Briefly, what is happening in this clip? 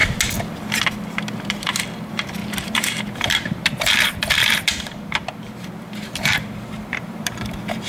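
Die-cast metal toy cars clinking and clattering against one another as they are picked up and shifted in a pile, in irregular runs of knocks and scrapes.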